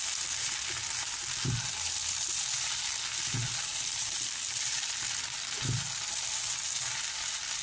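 Rice, kidney beans and sweetcorn sizzling in a hot oiled nonstick pan as a silicone spatula stirs them, a steady high hiss. Four soft low thumps, about two seconds apart, come as the spatula turns the rice over.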